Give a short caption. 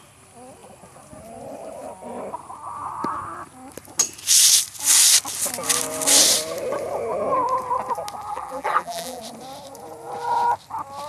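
A flock of chickens clucking as they peck at apples on the ground.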